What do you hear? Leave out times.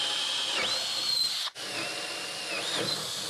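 Cordless drill with a large bit boring into wood.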